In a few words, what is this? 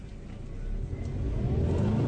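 truck engine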